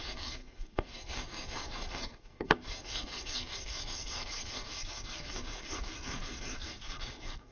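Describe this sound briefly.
A small wooden block being shaped by hand with a rasp.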